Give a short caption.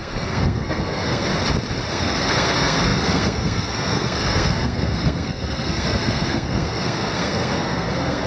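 Rough sea surf breaking and washing over a rocky shore of shell-rock boulders, rising and falling with each wave, with wind buffeting the microphone.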